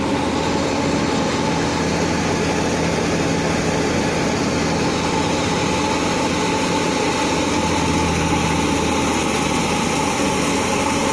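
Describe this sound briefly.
Wheat thresher running steadily while wheat straw is fed into it, a continuous mechanical drone with a steady whine riding over it.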